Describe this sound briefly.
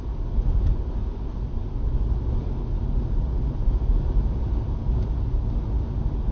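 A car driving at moderate speed, heard from inside the cabin: a steady low rumble of engine and tyres on the road, with a few faint ticks.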